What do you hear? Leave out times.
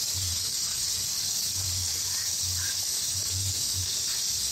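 Thick spiced gravy coming to the boil in a pan on the stove: a faint, steady hiss.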